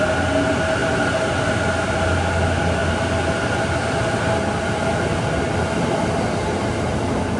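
Narita Express E259 series electric train pulling out and rolling past at low speed: a steady rumble with a whine that gradually fades away.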